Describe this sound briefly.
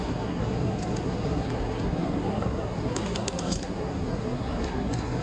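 Steady rushing noise of the gorge's stream mixed with wind on the microphone.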